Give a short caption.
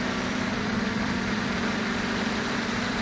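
DJI F450 quadcopter's four electric motors and propellers buzzing steadily, recorded on board the craft.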